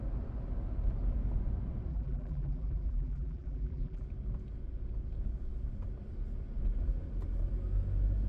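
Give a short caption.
Car driving on city roads: a steady low rumble of engine and tyres on the road surface.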